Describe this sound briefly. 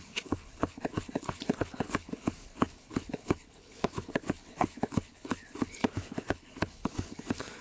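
Chef's knife chopping grilled garlic cloves on a wooden chopping board.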